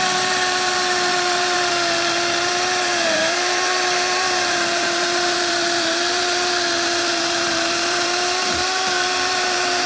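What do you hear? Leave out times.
DeWalt 20V MAX DCCS620 brushless battery chainsaw spinning up with a rising whine and running steadily while cutting through a wooden beam.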